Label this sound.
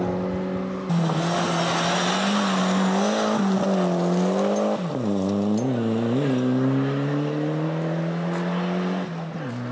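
rally car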